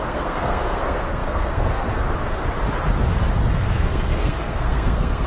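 Wind buffeting the microphone over rippling river water: a steady low rumble with the hiss of the current, as a fish is reeled in on a spinning reel.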